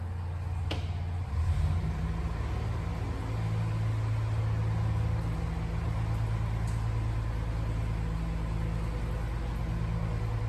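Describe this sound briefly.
Narrowboat's diesel engine running steadily inside a brick canal tunnel.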